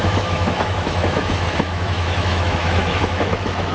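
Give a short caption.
EMD WDG4 diesel locomotive passing close.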